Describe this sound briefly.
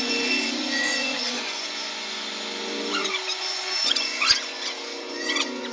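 CNC router spindle cutting a square wood blank round on a rotary 4th axis during a roughing pass.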